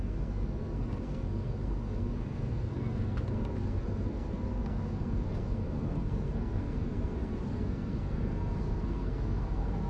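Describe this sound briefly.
Steady rumble and hum of a Singapore MRT train beside an underground station platform, with a few faint steady tones and an occasional faint click.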